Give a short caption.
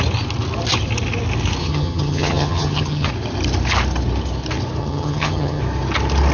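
A child's bicycle being ridden, its chain and freewheel ticking and rattling in irregular clicks over a steady low rumble.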